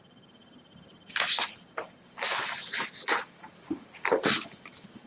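Pages of a picture book rustling and scraping as they are handled and turned. A series of short paper scrapes starts about a second in and dies away near the end.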